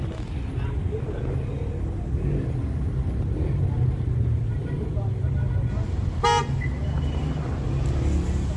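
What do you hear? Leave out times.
Busy city street: a steady traffic rumble from passing cars and motorcycles, car horns tooting now and then, and the voices of passers-by.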